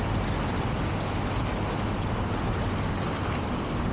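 Inline skate wheels rolling steadily over a concrete sidewalk and then brick pavers, a continuous rolling noise with city street traffic running behind it.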